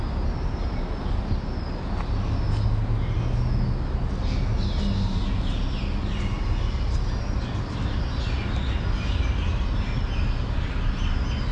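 Steady low rumble of city traffic, with birds chirping in quick repeated notes that are busiest through the middle.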